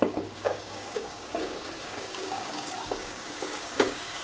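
Boiled banana flower being squeezed by hand and dropped in clumps into a kadai of masala: a few soft, wet squelches and drips at uneven intervals, the loudest about four seconds in.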